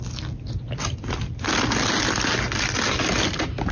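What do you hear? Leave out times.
A person chewing crunchy breaded, fried food with the mouth close to the microphone.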